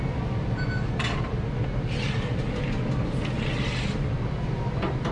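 Steady low hum of commercial kitchen equipment, with a metal scraper rasping across the flat steel grill plate twice, about one and a half and three and a half seconds in, and a few sharp clicks of the tool near the start and end.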